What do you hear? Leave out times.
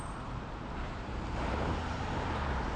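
Urban road traffic.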